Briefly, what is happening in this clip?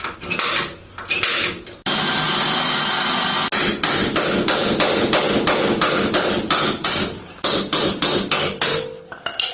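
A hand hammer striking the rusty sheet-steel sill and floor of a 1958 Morris Minor body, knocking out rotten metal. The blows come in two long runs of rapid strikes.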